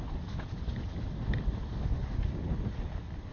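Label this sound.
wind noise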